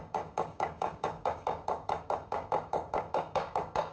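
Hammer tapping a 6202 ball bearing into an e-rickshaw front wheel hub: light, quick, even blows, about five a second, each ringing briefly.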